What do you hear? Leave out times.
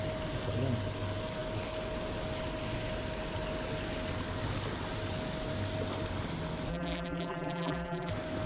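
Paddlewheel aerators churning and splashing pond water in a steady rush, with a steady hum running through it.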